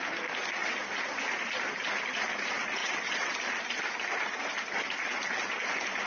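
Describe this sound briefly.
Audience applauding, a dense steady clapping that holds at one level throughout.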